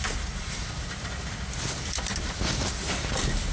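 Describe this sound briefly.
Metal wrench clinking on the oil drain plug as the 17 mm plug is loosened for an oil change: a few sharp clicks early on.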